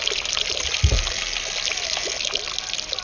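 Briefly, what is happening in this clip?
A hooked musky being fought and landed beside a boat: water sloshing with a few sharp low knocks on the boat.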